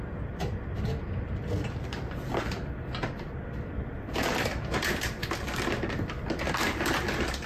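Stiff plastic food pouch crinkling and crackling in dense bursts as it is handled to take out walnuts, after a few light clicks and taps.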